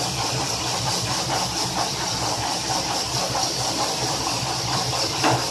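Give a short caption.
Carrot roller washing machine running: a steady low motor hum with water hissing from the spray nozzles onto the carrots.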